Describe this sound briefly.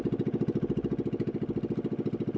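Outrigger motor boat's engine running steadily underway, with a fast even beat.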